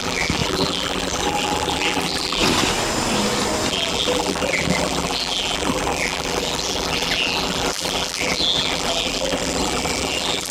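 Outdoor ambience of chirping birds and insects, with leaves rustling and small snaps and clicks from someone working in the branches of a jackfruit tree. A single sharp crack stands out about seven and a half seconds in. A dull thud comes right at the end as a jackfruit hits the ground.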